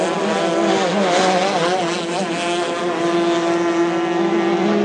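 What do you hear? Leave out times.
Several F-350 class racing hydroplanes' outboard engines running at high revs together, a loud, steady engine note made of overlapping pitches that waver up and down as the boats round the turn buoys.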